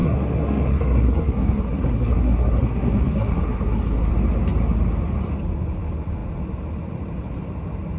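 Heavy truck's engine running, a steady low rumble heard from inside the cab, easing off a little about four and a half seconds in.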